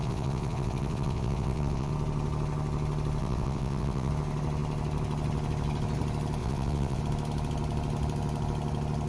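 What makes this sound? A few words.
boat engine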